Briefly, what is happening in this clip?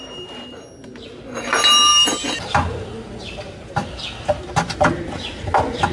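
A socket wrench and loose metal parts clicking, knocking and clinking under a car as the bolts of a broken lower engine mount are undone.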